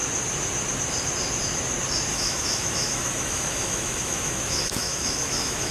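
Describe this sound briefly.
Night insects, crickets, chirping steadily, with a pulsing trill just below the main high tone.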